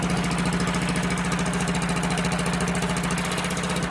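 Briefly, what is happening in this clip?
Tecumseh OHV 17.5 HP big-bore single-cylinder engine idling steadily through its custom exhaust with a deep cackle, still cold shortly after a cold start.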